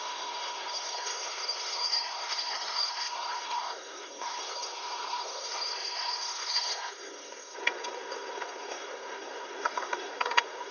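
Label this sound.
table saw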